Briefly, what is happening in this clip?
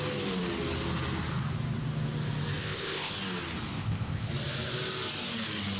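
Several sport motorcycles on track passing one after another at speed, their engine notes rising and falling as each comes by and accelerates.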